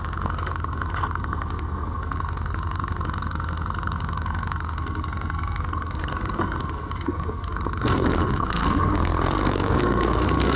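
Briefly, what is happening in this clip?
Off-road vehicle engine driving along a forest trail.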